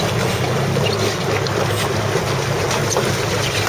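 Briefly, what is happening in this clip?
Wind buffeting the microphone and water rushing past a moving boat's hull, with a low hum underneath.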